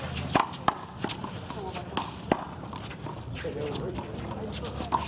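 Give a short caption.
Small rubber handball slapped by hand and smacking off the concrete wall and court, in irregular sharp knocks, with voices talking in the background.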